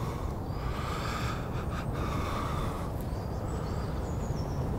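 A man's laboured, heavy breathing in slow swells, over a steady low wind rumble with a few faint bird chirps.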